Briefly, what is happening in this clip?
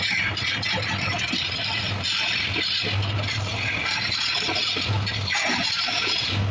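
Wood lathe running with a steady motor hum while a turning tool cuts into the spinning wood.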